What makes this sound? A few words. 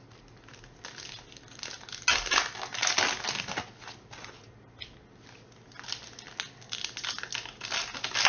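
foil wrapper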